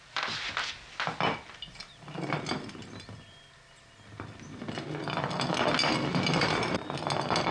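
Glass jar knocked down onto a hardwood floor with a few sharp knocks. From about four seconds in it rolls across the wooden boards with a growing rumble.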